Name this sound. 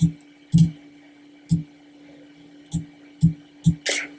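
computer mouse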